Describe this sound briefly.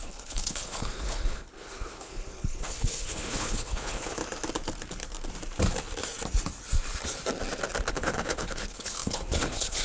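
Cardboard and packing material being handled and rustled as a monitor is worked loose from its box: irregular crinkling, scraping and small knocks.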